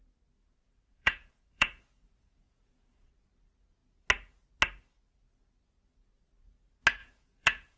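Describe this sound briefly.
Tok sen massage: a wooden mallet (khon) striking a wooden peg (lim) held against the body, giving sharp wooden clacks.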